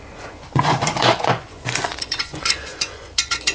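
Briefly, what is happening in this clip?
Small steel studs, nuts and a spanner clinking and scraping against a cast-iron casing as the studs are wound in with check nuts: scattered sharp metal clicks.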